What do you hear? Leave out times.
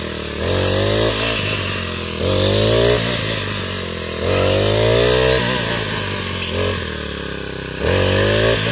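Backpack brush cutter's small engine running hard while mowing wheat.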